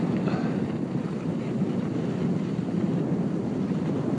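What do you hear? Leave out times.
Muffled rush of wind against a ski helmet during a downhill run, heard from a phone tucked under the helmet.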